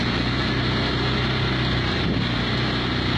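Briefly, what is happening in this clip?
Kymco MXU 500 quad's single-cylinder four-stroke engine running steadily under way on a dirt track.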